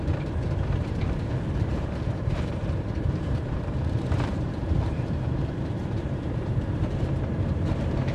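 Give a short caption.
Steady low road and engine rumble inside the cabin of a moving Fiat Ducato-based motorhome, with a few light knocks and rattles.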